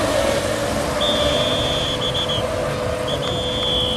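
Brushless electric RC racing boats running at speed on the water, a steady rushing noise with a low hum. A high-pitched whine comes in twice, for about a second each time, the second near the end.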